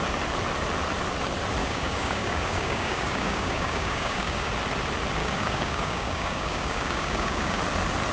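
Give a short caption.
Heavy rain falling steadily while vehicles drive through deep floodwater, their wheels churning and splashing the water.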